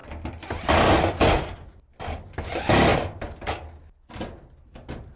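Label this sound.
impact driver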